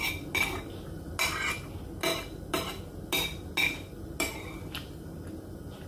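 Cutlery clinking against a dish while eating, about eight sharp clinks spaced roughly half a second to a second apart.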